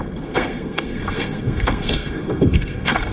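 Light clicks and knocks of hands and gear being moved about on a fishing kayak's deck, scattered through, the sharpest about three seconds in, over faint wind and water noise.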